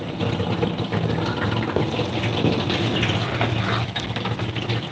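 Water running from a kitchen tap as canned beans are rinsed, with a few faint knocks.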